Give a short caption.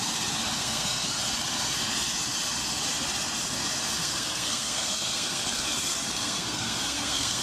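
Turbine helicopter running on the ground before takeoff: a steady, loud high whine and rush of the engines and turning rotor.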